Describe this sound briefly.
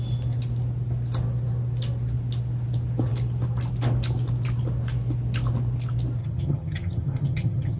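Chewing and many irregular mouth clicks of people eating ripe mango slices dipped in shrimp paste, over a steady low hum.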